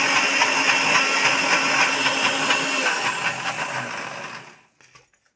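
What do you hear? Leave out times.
Electric mixer grinder running steadily as it grinds soaked rice into idli batter.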